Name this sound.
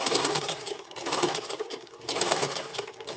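sewing machine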